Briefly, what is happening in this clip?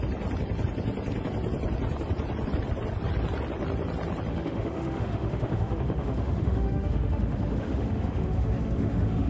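Military helicopter in flight, its rotor chopping and engine running loud and steady, with wind rushing past the open cabin door as it flies low and comes down toward the grass.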